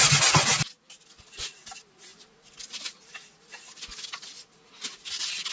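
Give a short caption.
Hand sanding of a wooden drawer box's dovetailed corner.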